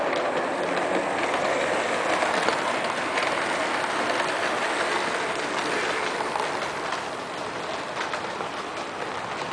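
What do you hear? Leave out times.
Frateschi HO-scale model trains running on layout track: a steady motor whir with small clicks of wheels over the rail joints.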